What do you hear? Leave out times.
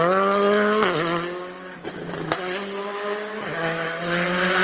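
Skoda Fabia Rally2 engine, a turbocharged four-cylinder, revving hard as the car accelerates out of a corner.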